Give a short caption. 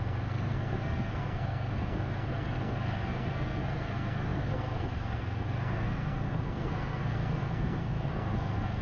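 Ski-Doo Expedition SE snowmobile running at a steady cruise, heard from its own seat: a constant engine drone with track noise that holds level throughout.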